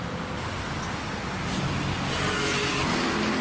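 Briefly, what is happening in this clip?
Road traffic on a busy city street.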